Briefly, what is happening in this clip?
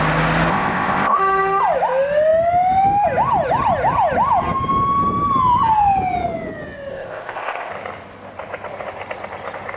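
A fire engine's diesel engine running as it drives away.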